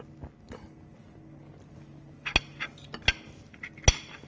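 Metal utensils clinking against a plate and ring mould while asparagus strands are twirled into it. A few soft taps come first, then three sharp clinks a little under a second apart in the second half, over a faint low hum.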